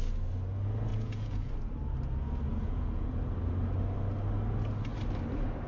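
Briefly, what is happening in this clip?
Steady low engine and road rumble of a car heard from inside the cabin while driving.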